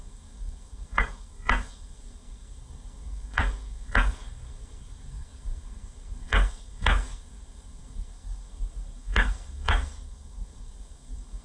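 Tok sen wooden mallet striking a wooden stake held against the back: sharp wooden knocks in pairs, two quick strikes about half a second apart. The pair repeats four times at an even, unhurried pace.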